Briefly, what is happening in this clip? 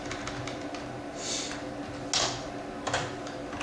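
Typing on a computer keyboard: scattered keystrokes.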